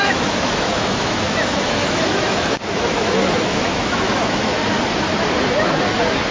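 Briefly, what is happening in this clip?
Ouzoud Falls pouring: a steady rushing noise of falling water.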